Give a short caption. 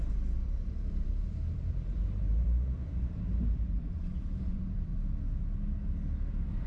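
City traffic: a steady low rumble of car engine and road noise.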